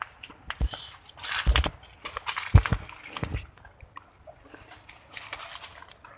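Leaves and twigs of coffee bushes rustling and crackling as someone pushes through them, with dry leaf litter crunching underfoot: irregular crunches and swishes, busiest in the first half.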